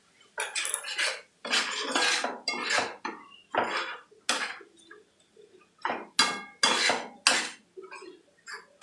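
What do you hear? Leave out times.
Metal spatula scraping and stirring onion, ginger and garlic paste frying in oil in a frying pan.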